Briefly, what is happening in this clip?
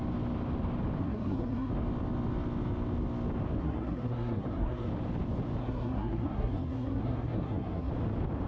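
Motorcycle engine running at a steady cruising speed, its note holding almost level, with wind rushing over the microphone.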